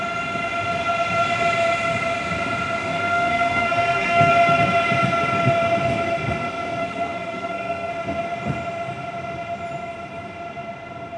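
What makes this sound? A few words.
train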